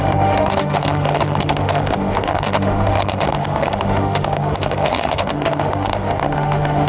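Wind rush and rattling road noise from a bike-mounted camera on a road bike rolling along a tarmac lane, with dense irregular clicks and knocks from the rough surface. A low steady hum runs underneath.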